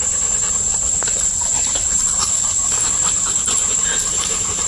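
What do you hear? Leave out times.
A labmaraner dog (Labrador–Weimaraner cross) panting close by, over a steady high-pitched whine.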